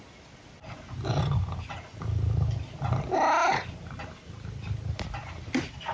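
Long-haired tabby cat meowing for food: one loud, drawn-out meow about three and a half seconds in, with quieter low rumbling sounds around it.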